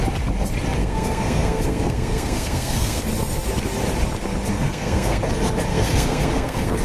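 Howrah Rajdhani Express passenger coach running at speed: a steady rumble of wheels on rails, with irregular clicks as the wheels cross rail joints.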